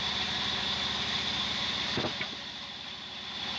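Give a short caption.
A large belt-driven sawmill band saw runs steadily while a long log is fed through it, sawing the timber. Its steady high whine runs over the machine's drone, with two brief knocks.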